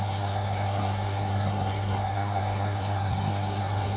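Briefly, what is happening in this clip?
Steady low hum with a thin, steady higher tone over a faint hiss, unchanging throughout; the desoldering work itself is not heard.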